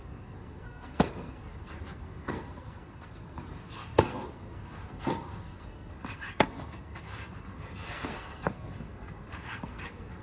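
Tennis rally: a ball struck back and forth by rackets, six or seven sharp hits spaced one to two seconds apart, a few softer knocks between them.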